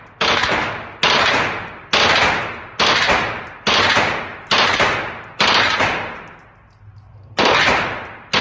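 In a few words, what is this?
gunshot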